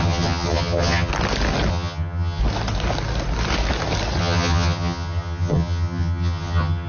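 Plastic wrapping of a diaper pack crinkling and rustling as it is opened and the diapers are pulled out, with a brief thump about five and a half seconds in.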